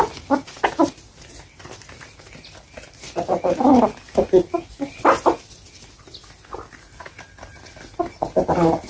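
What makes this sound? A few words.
chicken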